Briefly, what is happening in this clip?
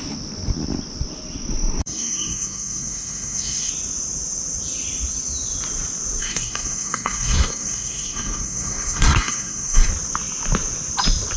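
Steady high-pitched drone of insects in summer woodland, with scattered short rustles and snaps on top.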